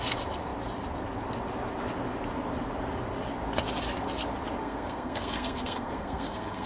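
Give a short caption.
Scattered small metallic clicks and taps as oiled cam followers are handled and slid into the tappet bores of a Rover V8 engine block, over a steady low hum.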